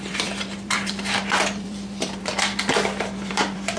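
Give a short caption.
Cardboard box and clear plastic blister packaging being handled and opened.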